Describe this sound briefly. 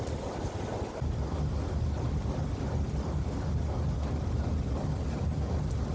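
A fishing boat's engine running with a steady low hum, mixed with wind on the microphone and occasional handling clicks.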